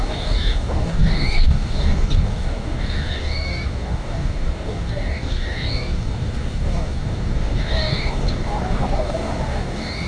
Strzeszyn district, Strzeszynskie lake - Eurasian coot chicks
desperate calls of three Eurasian coot chicks. The parents took off towards towards the middle of the lake, leaving the chicks in the rushes. They were undecided whether they should follow the parents which were already about 250m away. I captured the exact moment when the chicks decided to leave the safety of the rushes and swim alone in the open lake after the parents. Also shouts of teenagers of the roof, boys throwing girls into the lake and competing in swimming. (sony d50)